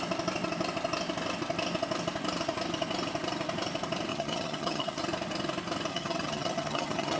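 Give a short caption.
Vintage four-cylinder engine of the Jack Ford Special, a Ford-based speedster, idling steadily.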